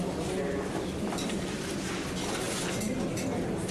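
Many people in a room talking among themselves at once: indistinct, overlapping chatter over a steady low hum.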